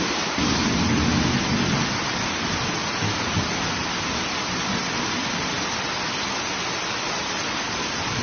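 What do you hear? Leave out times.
Heavy rain falling steadily, a dense even hiss.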